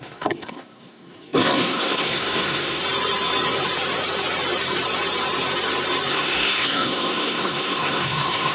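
A few light clicks, then a homemade table saw comes in suddenly and runs loud and steady, its blade cutting a board pushed through with a push stick.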